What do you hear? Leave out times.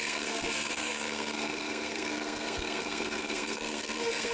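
Wood lathe running with a steady motor hum while a turning gouge cuts into a spinning wooden bowl blank, giving a continuous scraping, shaving cut.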